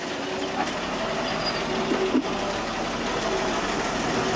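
Toyota Land Cruiser engine idling in gear as the truck crawls over trail rocks without throttle. There is one sharp knock about two and a half seconds in.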